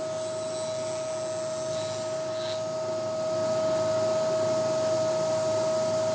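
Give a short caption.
Powermatic table saw running steadily.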